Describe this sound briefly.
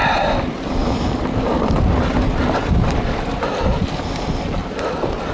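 Wind rushing over the microphone of a mountain bike riding fast down a dirt singletrack, with the tyres rolling on dirt and low thumps and sharp rattles as the bike jolts over bumps.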